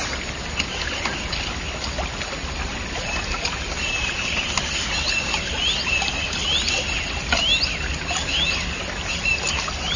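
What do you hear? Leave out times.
Outdoor ambience dominated by a steady, high-pitched insect drone, with a low steady rumble underneath.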